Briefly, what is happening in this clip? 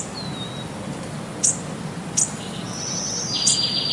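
Birdsong.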